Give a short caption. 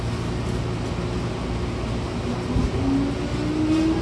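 Hankyu electric train pulling away from a station, heard from inside the carriage.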